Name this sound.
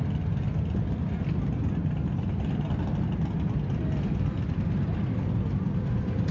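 motorcycle engine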